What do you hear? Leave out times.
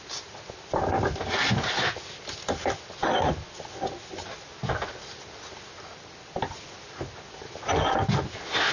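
Hand arbor press work with wooden packing blocks: scattered knocks, scrapes and clunks of wood and steel parts being set on the press bed and pressed as a mud shield goes onto a transfer box front output housing.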